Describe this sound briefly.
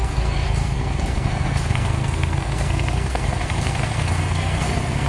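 BMW air-cooled flat-twin motorcycle engine running steadily under way, heard from on board the bike.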